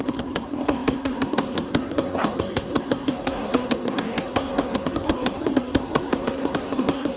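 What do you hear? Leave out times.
Large vintage two-stroke felling chainsaw running.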